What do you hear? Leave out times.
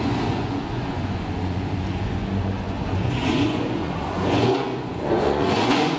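Dodge Charger muscle cars rumbling and revving as they drive off one after another inside a concrete parking garage.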